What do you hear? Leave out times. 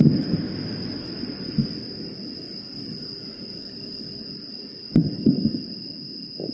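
Distant fireworks shells bursting.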